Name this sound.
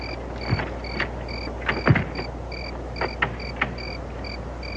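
cricket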